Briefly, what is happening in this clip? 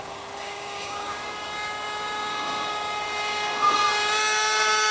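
Electric motor and propeller of an AR Wing Pro flying wing whining as it makes a fast low pass.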